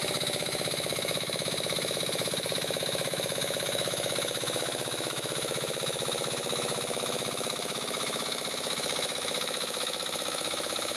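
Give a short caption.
Hand tractor's small engine running steadily under load as it drags cage wheels and a harrow through paddy mud.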